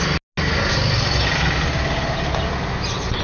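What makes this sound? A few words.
birds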